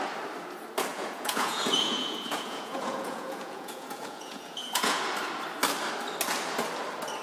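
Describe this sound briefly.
Badminton rally in a reverberant sports hall: a series of sharp racket hits on the shuttlecock at irregular intervals, with shoe squeaks on the court floor.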